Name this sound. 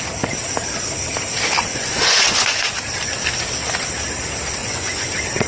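leaf rustling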